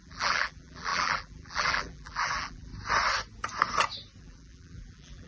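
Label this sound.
grooming brush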